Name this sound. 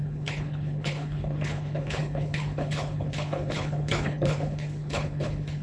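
oven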